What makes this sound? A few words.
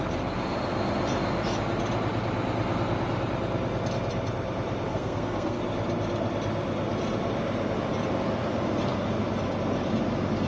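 truck engine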